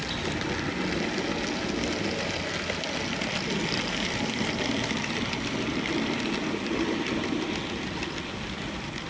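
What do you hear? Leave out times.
Model Y6b 2-8-8-2 steam locomotive and its train of hopper cars running past on model railroad track.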